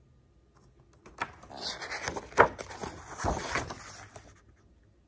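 Pages of a picture book being turned and handled: paper rustling with a few sharp crackles, starting about one and a half seconds in and dying away near the end.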